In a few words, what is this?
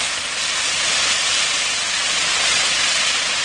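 pressure washer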